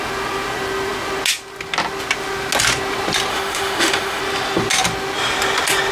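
Plastic clicks and knocks from a TI-83 Plus calculator and a multimeter being handled and set down on a bench mat. There is one sharp click about one and a half seconds in, then a string of lighter, irregular clicks, over a faint steady hum.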